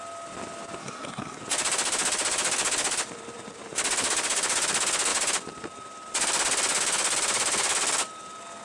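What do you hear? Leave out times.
Helicopter door-mounted machine gun firing from a UH-1Y Venom.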